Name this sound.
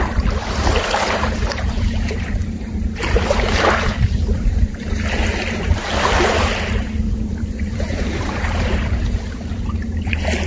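sea waves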